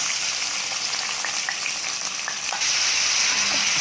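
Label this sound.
frying meat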